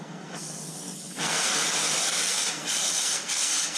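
Oxy-acetylene cutting torch flame hissing. It grows much louder about one and a half seconds in as oxygen is added to the flame, which dips briefly a few times near the end.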